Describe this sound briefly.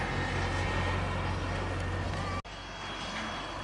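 Turbine of a radio-controlled ViperJet model jet flying past.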